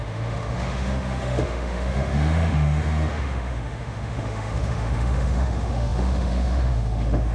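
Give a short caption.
Engine of a UAZ 469-type off-roader working hard under load as it drives through deep mud.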